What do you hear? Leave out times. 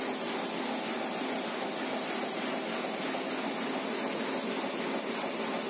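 1986 Komori Lithrone 426 four-colour sheet-fed offset press running steadily, printing sheets. Its noise is an even, constant mechanical whir with a faint hum.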